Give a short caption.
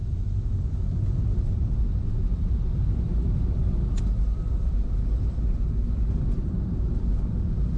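A car driving, with a steady low rumble of road and engine noise. Faint whines rise in pitch a few times, and there are a few light ticks.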